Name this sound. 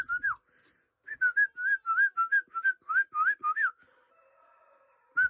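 whistling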